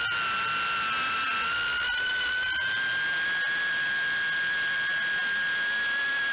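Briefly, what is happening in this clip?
FPV quadcopter's brushless motors and propellers whining at a steady high pitch.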